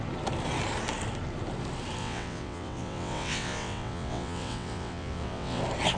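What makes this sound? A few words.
freeline skates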